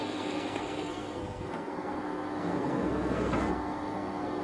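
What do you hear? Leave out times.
Machine spindle running with a steady hum while a small cutter machines a metal ring held in a three-jaw chuck.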